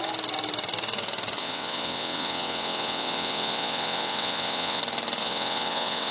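Small steam donkey engine running steadily, its strokes a fast, even beat over a constant hiss, a little louder from about two and a half seconds in.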